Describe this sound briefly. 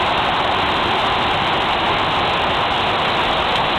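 Waterfall of several strands plunging into a pool, its spray falling like heavy rain onto the surrounding leaves: a loud, steady rush of water.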